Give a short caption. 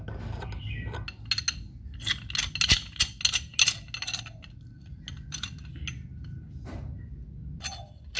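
Steel hand tools clinking and clicking against each other as they are handled.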